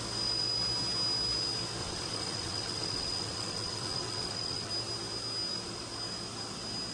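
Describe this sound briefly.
Haas VF-4 vertical machining center's spindle running free with no cut, a steady high whine over a low hum.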